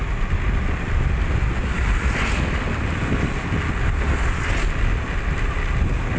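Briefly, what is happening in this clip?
Steady wind rumble on the microphone and road noise from riding along a street, with a few vehicles passing now and then.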